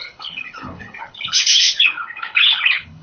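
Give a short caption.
Budgerigars chattering: a steady run of quick, short chirps and warbles from several birds.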